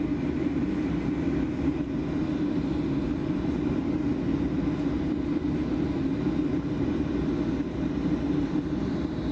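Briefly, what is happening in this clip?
Steady cabin drone of a Boeing 737-800 taxiing, its CFM56-7B jet engines at low taxi thrust, heard from a window seat over the wing. The level holds even throughout, with no spool-up.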